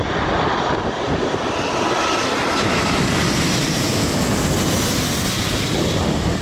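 Lufthansa Airbus A380's four Rolls-Royce Trent 900 turbofans at approach power, the jet noise swelling to its loudest as the airliner passes low overhead on final approach, with a faint whine in the middle. Wind buffets the microphone underneath.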